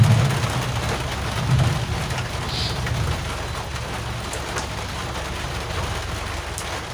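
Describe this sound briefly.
Steady rain falling, a constant hiss, with low rumbles that come and go.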